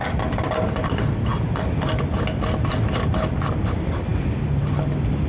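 Small plastic clicks and scraping from an opened LED bulb turning in its plastic screw lamp holder: a few sharp clicks, then a quick run of faint even ticks, about three or four a second, that stops about three and a half seconds in.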